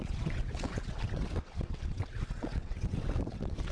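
Wind buffeting the microphone, a loud rumble that rises and falls in gusts, over the slap and lapping of small waves against a kayak's hull.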